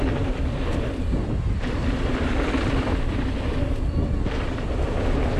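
Wind buffeting the helmet camera's microphone over the rumble of mountain bike tyres rolling down a jump trail at speed: a steady, loud rushing noise.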